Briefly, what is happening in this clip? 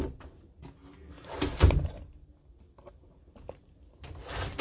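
Door hardware being worked: a brass doorknob turning and a freshly replaced spring latch clicking in and out.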